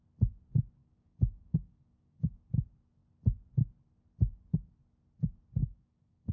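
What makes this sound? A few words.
motorcycle engine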